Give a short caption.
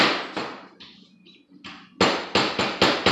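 Hammer driving small trim nails into a screen door's wooden trim.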